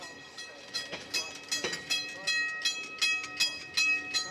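Railway level-crossing alarm bell ringing in rapid repeated strokes, each with a ringing tone. It grows louder from about a second in as the train reaches the crossing, over the sound of the carriage wheels on the track.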